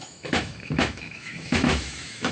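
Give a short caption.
Footsteps climbing wooden stairs.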